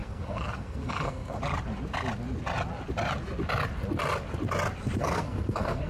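Polo ponies cantering on a grass field, their strides coming in a steady rhythm of about two a second and growing louder past the middle.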